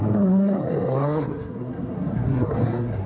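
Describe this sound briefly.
Camo-wrapped Ferrari 458 Italia and Audi RS6 C7 and RS4 B8 V8 estates accelerating past one after another, engine notes climbing in pitch in about three separate pulls.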